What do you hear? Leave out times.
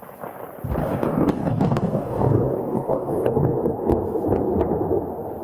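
Thunder from a lightning strike.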